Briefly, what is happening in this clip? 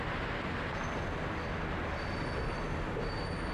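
Heavyweight passenger cars of a Norfolk Southern office car train rolling across a steel girder bridge: a steady rumble.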